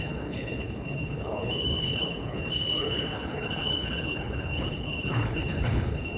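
Metro train door-closing warning: a steady high tone that steps slightly up in pitch about once a second while the carriage doors slide shut, over the low hum of the stopped train. The doors meet with a couple of knocks about five and a half to six seconds in.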